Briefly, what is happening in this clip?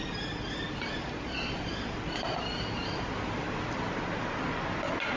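Spoon or rice paddle knocking against a stainless steel mixing bowl while cooked rice is scooped out.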